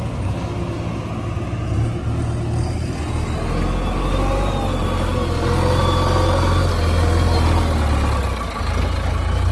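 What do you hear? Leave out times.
JCB 3DX backhoe loader's diesel engine working under hydraulic load while digging and loading mud, revving up and down.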